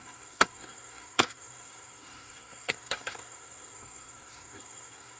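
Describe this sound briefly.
Sharp clicks and knocks, about seven scattered through.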